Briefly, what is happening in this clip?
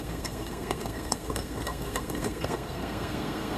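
Hard-boiled egg yolk being rubbed by hand through a fine wire-mesh strainer over a glass bowl: dense, irregular light ticks and scratches.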